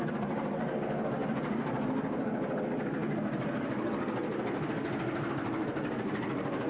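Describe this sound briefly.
Steam locomotive 'Duchess of Hamilton', an LMS Stanier Pacific, working a train: a steady, dense rush of locomotive and train noise that starts abruptly and holds at a constant level.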